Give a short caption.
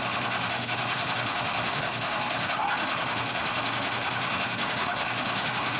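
P-SB7 spirit box sweeping through radio stations.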